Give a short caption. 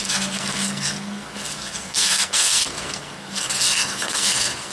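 Gloved hands rubbing and handling a wooden saw handle: a series of short, irregular scratchy rubbing strokes.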